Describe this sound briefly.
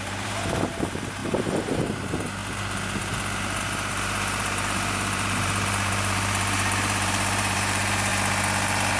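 Farm tractor engine running at a slow, even speed as the tractor pulls a hay wagon past, a steady low hum that grows a little louder as it draws level.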